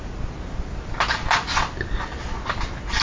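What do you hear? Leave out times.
Small scissors snipping flat plastic lanyard (scoubidou) strings: several faint, sharp snips.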